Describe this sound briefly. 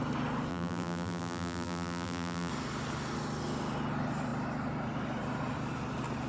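Diesel engine idling steadily with a low hum.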